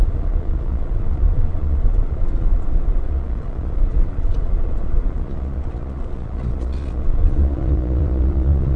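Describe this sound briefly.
Car driving on a road.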